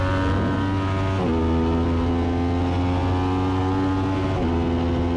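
Aprilia RS 660's parallel-twin engine through an SC Project CR-T exhaust, heard on board under hard acceleration. Its pitch climbs steadily, then drops sharply about one and a half seconds in and again about four and a half seconds in as the rider shifts up, and climbs again after each shift.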